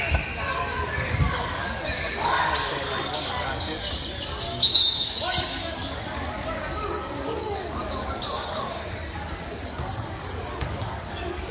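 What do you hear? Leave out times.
Basketballs bouncing on a hardwood gym floor amid voices echoing through the hall.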